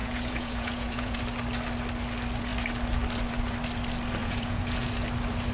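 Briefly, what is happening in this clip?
Small rock pond fountain bubbling and splashing steadily, water spilling and trickling over the stones, with a steady low hum underneath.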